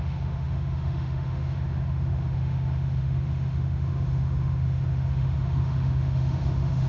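Steady low diesel engine drone that grows slowly louder, from the approaching freight train's locomotives and a tractor mower running beside the track.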